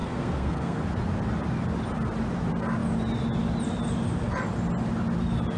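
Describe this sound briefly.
Waterfront ambience: a steady low hum.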